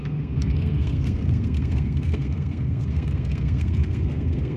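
Cabin noise of an ATR turboprop airliner on its landing roll: a loud, steady low rumble from the engines, propellers and wheels on the runway, growing a little louder about half a second in, with frequent light clicks and rattles.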